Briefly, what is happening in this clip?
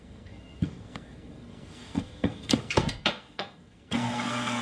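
Scattered clinks and knocks of a spatula and butter against a stainless steel mixing bowl.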